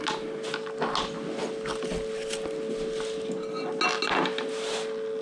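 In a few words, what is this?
tool handling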